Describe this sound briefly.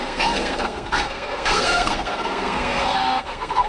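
Traxxas Rustler 4x4 RC truck's brushless motor, driven by a Castle Sidewinder 4 speed controller on a 3S LiPo, whining up and down in pitch as the throttle is worked, over steady tyre noise on asphalt.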